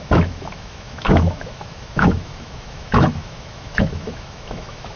Stabulankiai., Lithuania, in the boat